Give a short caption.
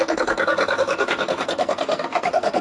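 Improvised engine sound of an RC model steamer.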